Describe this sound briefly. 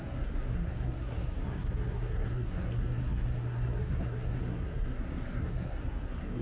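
City street ambience: a steady rumble of road traffic.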